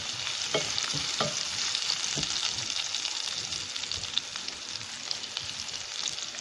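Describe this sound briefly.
Garlic, onion and tomato frying in oil in a nonstick pan, a steady sizzle, with a wooden spatula scraping and clicking against the pan as it is stirred.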